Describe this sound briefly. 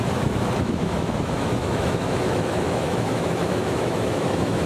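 Steady rush of airflow around a glider's cockpit in flight on aerotow, an even unbroken noise.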